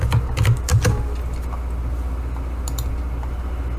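Computer keyboard typing: a quick run of keystrokes over the first second or so, then a few scattered clicks.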